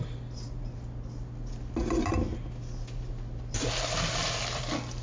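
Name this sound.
cooking pot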